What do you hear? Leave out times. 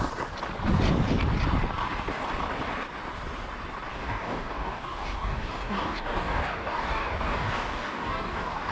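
Skis hissing and scraping over snow on a descent, with wind rushing across the microphone.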